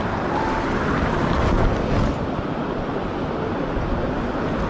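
Shallow mountain stream running over rocks: a steady rush of water, with one light knock about one and a half seconds in.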